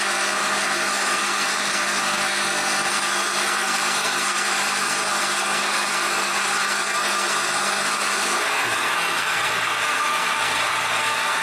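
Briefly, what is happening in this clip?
A PM-727M CNC milling machine side-milling a bar with an end mill under flood coolant: a steady machining whine over the hiss and spatter of the coolant spray.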